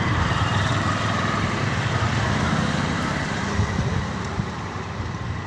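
A vehicle engine running steadily close by, with street noise.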